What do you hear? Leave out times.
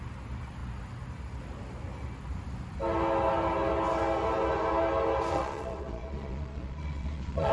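Diesel locomotive of a CSX geometry train sounding its multi-chime air horn for a grade crossing as it approaches: a long blast, a short one.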